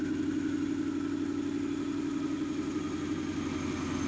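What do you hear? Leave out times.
Twin-turbocharged 5.4-litre V8 of a Ford GT running on a chassis dyno. For the first part it holds steady revs while a high whine falls in pitch.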